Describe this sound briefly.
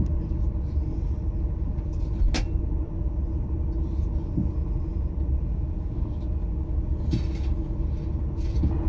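Cabin noise of a TGV high-speed train running along the line.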